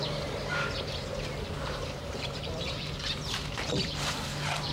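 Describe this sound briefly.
Asian elephants feeding on corn: irregular crunching, cracking and rustling of cobs and husks being picked up and chewed, scattered through the whole stretch.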